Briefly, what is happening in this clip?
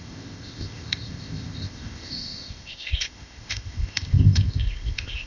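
Hummingbird at a feeder.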